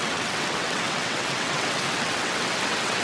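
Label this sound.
rushing water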